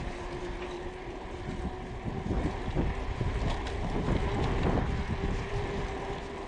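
Wind buffeting the microphone during a mountain-bike ride: a rumbling noise that swells around the middle, with a faint steady hum underneath.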